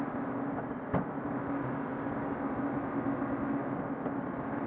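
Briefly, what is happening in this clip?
Hyundai hydraulic excavator's diesel engine running steadily as it works soil with its bucket.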